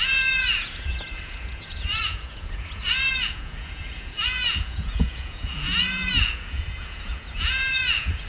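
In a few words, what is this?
predator call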